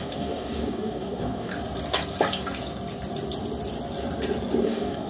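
Water splashing in a bathroom sink with scattered drips, as the face is given a quick half rinse between razor passes in a wet shave.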